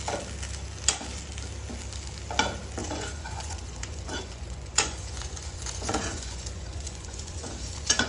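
Diced potatoes and grated dry coconut frying in a little oil in a non-stick kadai, sizzling while being stirred with a steel spoon. The spoon scrapes and knocks against the pan four times.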